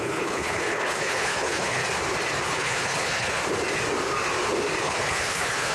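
SNCF TGV Duplex double-deck high-speed train passing close at speed: a loud, steady rush of wheels on rail and rushing air as the carriages go by.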